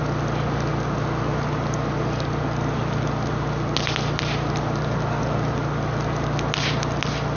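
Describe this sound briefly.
Log bonfire burning.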